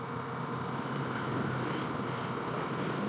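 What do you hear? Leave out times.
A steady mechanical hum, with a few light metallic clicks as bolts are fitted by hand into a radiator's tank flange.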